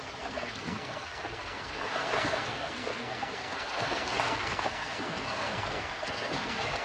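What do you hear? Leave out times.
Caribou swimming and wading across a river: continuous rushing, splashing water that swells in surges as the animals churn through.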